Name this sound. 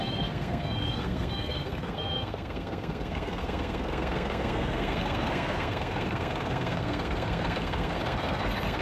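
reversing beeper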